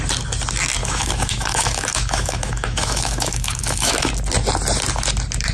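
Foil Pokémon trading-card booster pack being torn open by hand: the metallic wrapper crinkles and rips in irregular little crackles, with a few louder snaps along the way.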